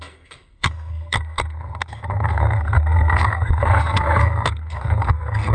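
Paintball markers firing: several sharp, irregular cracks, over a low wind and handling rumble on the helmet camera's microphone.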